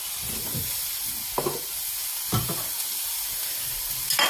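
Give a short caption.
Sliced red onion and red pepper sizzling steadily as they fry in a hot pan without oil. A few sharp knocks sound over it.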